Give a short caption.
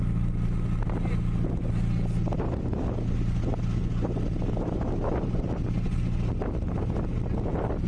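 A ship's engine drones steadily with a deep, even hum.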